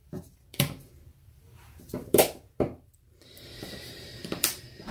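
A few light, sharp clicks and knocks, about three of them, from paint bottles and cups being handled and set down on a tabletop.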